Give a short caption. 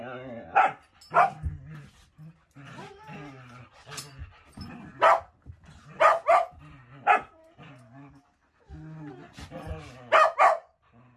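A whippet and a curly-coated dog play-fighting: long low growls broken by about ten sharp barks that come in twos and threes.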